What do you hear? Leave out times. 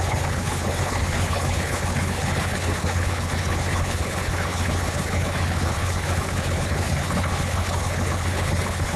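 Caterpillar 966C wheel loader's 3306 six-cylinder diesel engine idling steadily, heard up close at the engine compartment as an even, deep hum.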